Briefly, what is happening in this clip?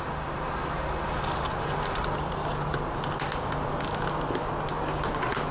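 Scattered light clicks and taps as a UV LED strip is handled and pressed along the inside of a plastic bucket.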